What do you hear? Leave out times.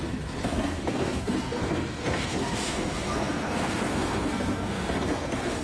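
Covered hopper cars of a freight train rolling past close by: a steady rumble and clatter of steel wheels over the rail joints, with a few brief, faint wheel squeals.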